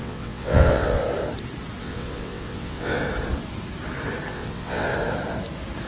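A person breathing out sharply three times, about two seconds apart, close to the microphone; the first comes with a low thump.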